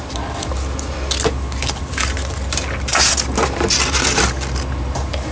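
Rubber eraser rubbing on cardstock in short, faint scratchy strokes at irregular intervals, rubbing out a pencil line, with light handling of the card.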